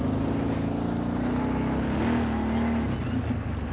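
2010 Kawasaki Teryx's V-twin engine running, heard from the seat, its pitch rising and falling a little with the throttle.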